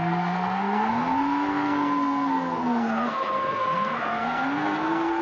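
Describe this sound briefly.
Toyota JZX drift car's engine heard from inside the cabin, revs climbing and falling again and again through the corners, with tyres squealing as the car slides.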